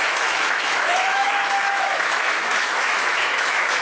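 Small audience applauding steadily, a roomful of hand claps. A brief held tone rises above the clapping about a second in.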